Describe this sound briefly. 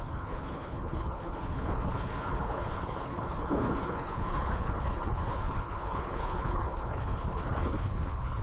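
Riding noise from a RadRover 5 fat-tire electric bike: a heavy, steady low rumble of wind on the microphone, with a faint steady whine and hum over it.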